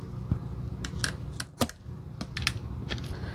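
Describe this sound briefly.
Utility knife blade drawn along a steel ruler, cutting through a sheet of rubber soling in two scraping strokes, with sharp clicks and taps as the ruler and knife are handled and set against the sheet.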